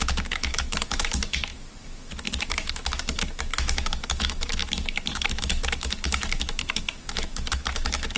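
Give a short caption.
Steady typing on a low-profile 40% ortholinear keyboard (Boardsource Technik) with tape-modded, lubed Kailh Choc-type Purpz switches under MBK low-profile keycaps. It makes a rapid stream of keystroke clicks.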